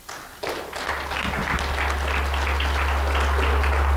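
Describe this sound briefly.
Congregation applauding.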